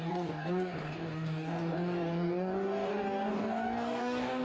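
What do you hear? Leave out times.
Race car engine pulling hard.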